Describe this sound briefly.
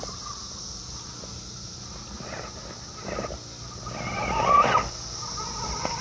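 Element Gatekeeper RC rock crawler's electric motor and geared drivetrain whining under load in short spurts as it climbs a steep root section.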